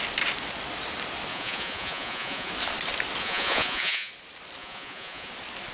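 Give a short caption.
Scattered sharp metallic clicks and knocks from a 12-gauge shotgun being handled and worked, with a few louder single clicks among fainter ticks. There is no shot: the primer-only .223 cartridge in the barrel insert does not fire.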